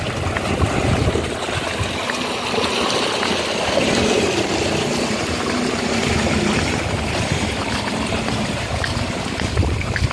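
Water running and trickling in a narrow stone channel beside a path, a steady rushing, with an uneven low rumble underneath.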